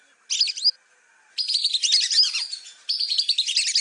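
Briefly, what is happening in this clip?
Lure recording of whistling duck (belibis) calls.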